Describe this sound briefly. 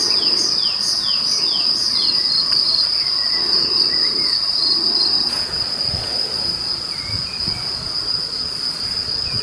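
Crickets trilling steadily and high-pitched in a meadow.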